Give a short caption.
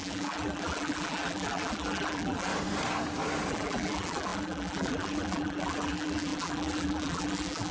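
Damp rag scrubbing a cracked plastic truck dashboard with dish-soap water, in repeated uneven rubbing strokes with a few light ticks. A steady low hum runs underneath.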